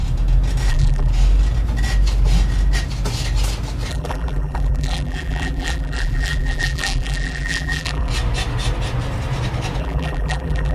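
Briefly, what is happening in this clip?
A hand scraper's blade scraping crumbly green impression foam off a white foot cast in quick, repeated rasping strokes.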